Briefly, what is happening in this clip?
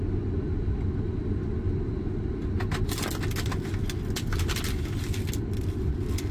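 Steady low rumble on a Boeing 747 flight deck as the aircraft taxis after landing. Scattered light clicks sound throughout.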